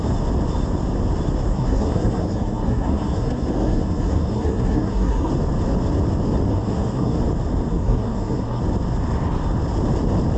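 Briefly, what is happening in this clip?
Steady road and wind noise from a BMW 330i driving along, a constant low rushing that never changes.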